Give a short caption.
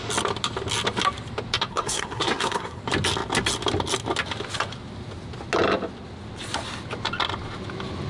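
Hand ratchet clicking in quick runs, with metal clinks from the socket and bolts, as the 10 mm bolts holding a throttle body are loosened and taken out.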